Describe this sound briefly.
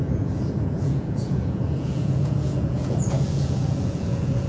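Train running on the rails heard from inside a carriage: a steady rumble with a low hum, and a few brief faint high squeaks.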